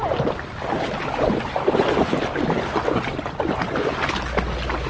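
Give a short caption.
Water sloshing and splashing around a dog's legs as it wades through shallow water, picked up close by a camera strapped to the dog.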